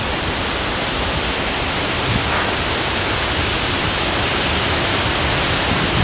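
Steady rushing hiss of wind through the trees, with wind buffeting the microphone as a low rumble rising near the end.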